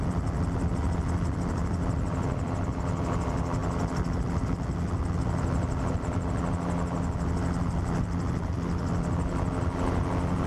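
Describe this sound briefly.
Gyrocopter in level flight: its engine and propeller running steadily, heard from the pilot's seat.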